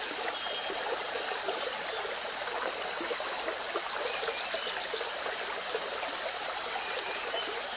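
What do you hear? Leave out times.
River water flowing steadily, a continuous trickling, babbling wash with no break, with faint short high chirps scattered through it.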